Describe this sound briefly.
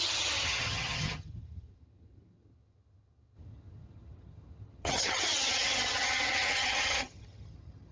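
Estes C6-3 black-powder model rocket motor firing with a rushing hiss, heard several times over.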